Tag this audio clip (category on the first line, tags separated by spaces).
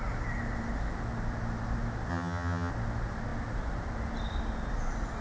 Soundscapes > Nature
raspberry-pi sound-installation data-to-sound phenological-recording natural-soundscape